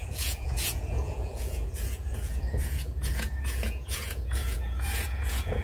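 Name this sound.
clay scraping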